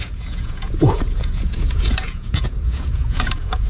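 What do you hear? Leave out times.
A metal blade scraping and jabbing into dry, crumbly soil at a burrow mouth, with loose earth and clods rattling down in irregular short scrapes and knocks.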